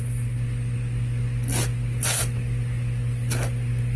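WD-40 aerosol can giving short spurts through its thin straw onto a rusted bayonet grip screw, to soak the stuck threads. Three brief hisses come about two seconds in, half a second later (the loudest) and near the end, over a low steady hum.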